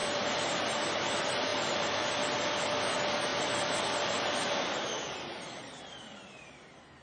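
Vacuum cleaner running steadily with a whining motor, then winding down about four and a half seconds in, its whine falling in pitch as the motor spins down.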